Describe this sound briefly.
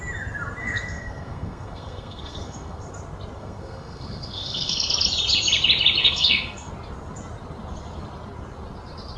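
Wild birds calling.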